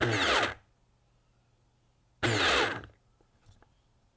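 Small pulse-driven electric motor of about 50 watts kicking into a brief spin on each pulse and stopping again: two short whirring bursts about two seconds apart, with a faint steady hum between them.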